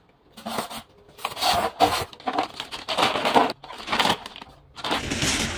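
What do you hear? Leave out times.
Packaging being handled during an unboxing: cardboard box flaps and contents scraping and knocking.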